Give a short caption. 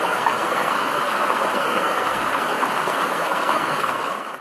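Shallow, rocky creek running over stones.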